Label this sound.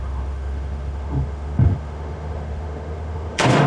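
rifle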